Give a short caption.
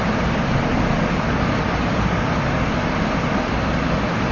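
Steady background hiss with a constant low hum underneath. There are no distinct events.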